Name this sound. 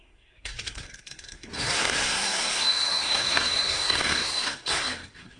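cordless drill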